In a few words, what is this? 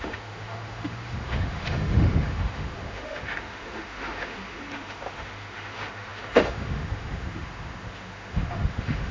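car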